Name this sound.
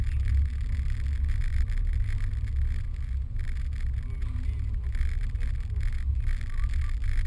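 car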